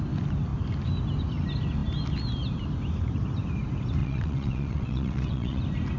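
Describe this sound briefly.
Birds chirping and twittering in many short, quick calls over a steady low rumble.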